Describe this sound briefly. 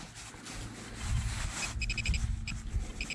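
Handheld metal-detecting pinpointer sounding a metal target in the loosened soil.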